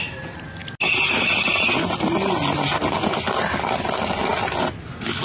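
Wet cement being stirred in a steel plate: the tool scrapes and grinds gritty against the metal. A brief high tone sounds about half a second in.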